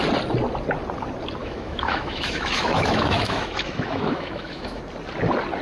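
A raft paddle stroking through river water, dipping and splashing. The loudest, longest splash comes about halfway through.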